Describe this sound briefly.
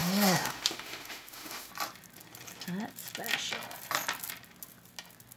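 Strands of a beaded necklace, mostly glass beads, clicking and rattling against each other and the wooden table as they are handled and untangled.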